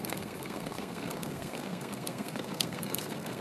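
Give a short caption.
Steady rain pattering on a window, with small crackles from a wood fire.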